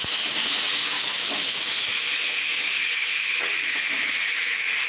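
Diced potatoes sizzling loudly and steadily in hot oil in a kadai as they are stirred.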